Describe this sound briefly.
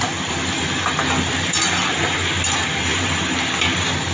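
Chicken and chopped vegetables sizzling in hot oil in a pan while a spatula stirs them.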